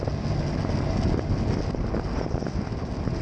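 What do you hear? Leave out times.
Enduro motorcycle engine running as the bike rides over a rutted dirt track, with many short knocks from the rough ground and wind buffeting the helmet-mounted microphone.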